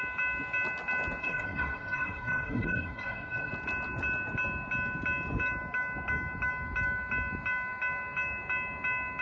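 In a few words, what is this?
crossing bell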